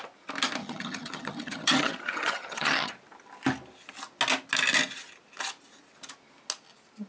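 A die-cutting machine pulling a sandwich of cutting plates, die and card through its rollers, a steady grinding run of about three seconds that cuts out a thin strip. It is followed by scattered clicks and clacks as the plastic cutting plates are handled and separated.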